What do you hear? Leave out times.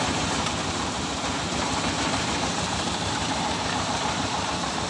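Motor-driven chicken feed mixing machine running steadily with a fast, even pulsing while it discharges mixed feed from its chute.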